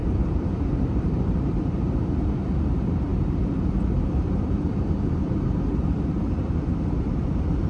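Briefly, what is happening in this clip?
Airbus A321 in flight, heard from inside the cabin: a steady, loud drone of the jet engines and airflow, heaviest in the low rumble.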